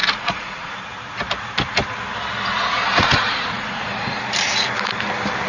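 Scattered light clicks and knocks over a faint steady hum inside a car cabin.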